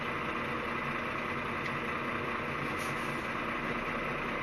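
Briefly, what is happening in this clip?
Volvo articulated lorry's diesel engine heard from inside the cab, running steadily as the lorry creeps forward at low speed.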